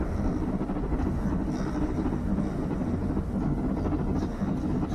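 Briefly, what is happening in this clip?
Dense, steady low rumbling drone of an experimental album track.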